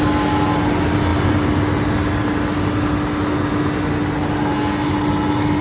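Steady engine hum holding one constant low tone over even outdoor noise, with a short sharp click near the end.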